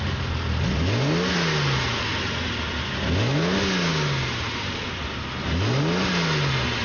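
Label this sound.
car engine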